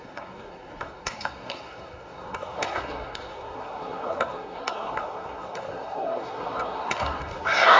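Table tennis rally: the 40 mm celluloid ball clicking sharply off rubber paddles and the table in quick, irregular strokes, while crowd voices build. Near the end a loud crowd cheer and applause break out as the point is won.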